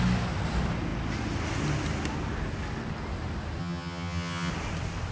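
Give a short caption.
Seaside ambience: steady wind and wave noise with a low engine hum under it.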